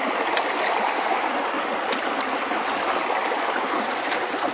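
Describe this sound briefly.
Creek water running with a steady, even rush, with a few faint clicks over it.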